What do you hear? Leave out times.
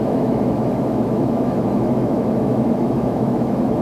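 Steady cabin noise of a McDonnell Douglas MD-80 airliner climbing out after takeoff: the even hum and rush of its rear-mounted JT8D turbofan engines and airflow, heard from inside the cabin, deep and without change.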